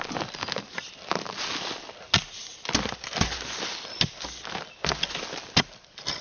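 Dry plant litter crunching and crackling, broken by irregular sharp cracks every second or so.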